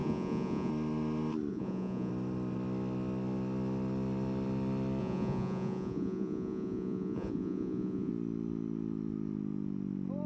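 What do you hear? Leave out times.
Kawasaki Z125 Pro's 125cc single-cylinder engine running under way, heard from the rider's seat.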